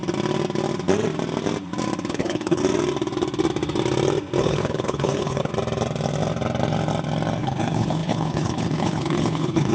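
A big-turbo six-cylinder drag truck engine running steadily, with two brief breaks in the sound about one and a half and four and a half seconds in.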